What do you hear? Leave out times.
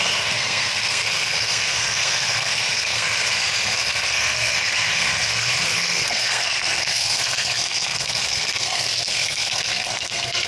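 Pork belly frying in a pan: a steady sizzle and bubble as the braising liquid cooks down, turning to sharper crackling in the later part as the pork fries in its own rendered fat.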